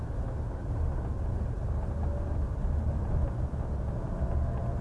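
Steady low rumble of a bus's engine and road noise heard from inside the driver's cab while driving.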